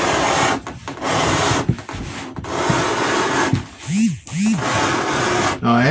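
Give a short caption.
Wooden strap cutter drawn along the edge of a hide of 6–7 oz holster and strap leather, its blade slicing off a 2½-inch strap.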